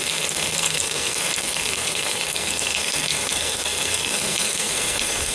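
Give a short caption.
Battered sweet potato slices deep-frying in hot oil: a steady sizzle full of small crackles and pops.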